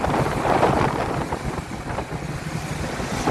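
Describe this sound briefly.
Honda CB150X single-cylinder motorcycle under way in traffic: the engine runs under wind and road noise that swell and fade.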